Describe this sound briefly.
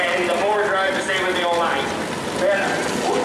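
Speech: a man talking steadily in an interview on a handheld microphone, with only brief pauses.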